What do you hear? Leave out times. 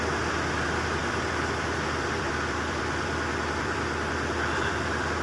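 The pilot boat's engine running steadily with a low drone and a hiss over it, heard from on board.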